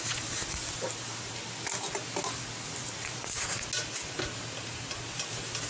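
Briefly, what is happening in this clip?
Toothbrush and toothpaste tubes being handled at a bathroom cup: faint, scattered plastic clicks and taps, about a dozen, irregularly spaced, over a low steady hum.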